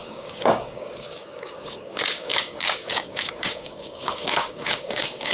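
A deck of oracle cards being shuffled and handled by hand: a single sharp click, then from about halfway through a quick run of about a dozen sharp card snaps and taps at uneven spacing as cards are drawn and dealt onto the table.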